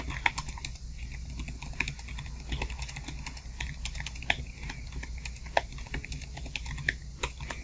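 Computer keyboard being typed on: a fast, irregular run of faint keystroke clicks as a sentence is typed.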